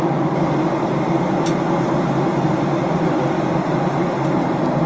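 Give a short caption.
Steady cabin drone of a passenger aircraft in cruise, engine and airflow noise heard from inside the cabin. A few faint ticks sound over it.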